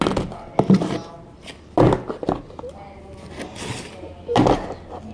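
Plastic storage tubs being handled, stacked and set down on a counter: a handful of hollow thunks and knocks, the loudest about two seconds in, with a faint voice between them.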